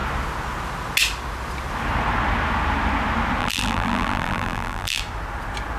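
Three sharp, brief plastic snaps from a spring-loaded toy bottle-cap gun, its mechanism being worked and fired, spaced a second or more apart over steady background hiss.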